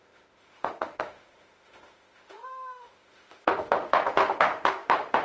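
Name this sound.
cat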